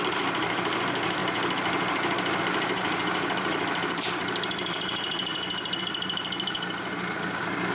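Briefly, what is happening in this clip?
Milling machine cutter sweeping the welded aluminium combustion chamber of a Harley-Davidson Panhead cylinder head on a 25-thousandths pass: a steady, rapid chatter of the cutter in the metal.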